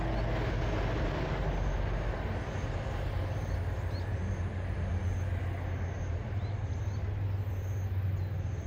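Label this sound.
traffic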